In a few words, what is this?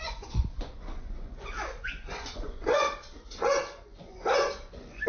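dog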